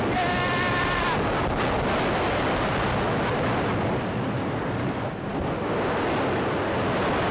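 Wind buffeting the microphone over the rumble of the Lightning Rod roller coaster train running down its track at speed. A rider lets out a brief yell about half a second in, and the rush eases slightly near the end as the train levels out.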